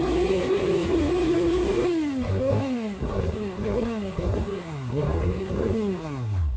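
Formula Student race car's engine running on the stand. It holds a steady note for about two seconds, is revved in about six quick blips, each rising and falling, and then winds down and stops near the end.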